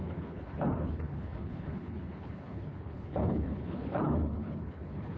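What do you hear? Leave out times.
Heavy thuds of a rough sea pounding a cross-channel car ferry's steel bow, heard from inside the anchor chain locker.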